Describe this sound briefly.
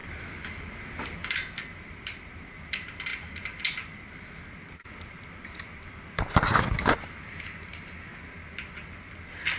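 Brass hose fitting and pliers clinking and scraping on a drain valve as the fitting is threaded on and tightened. The sound comes as short irregular metal clicks.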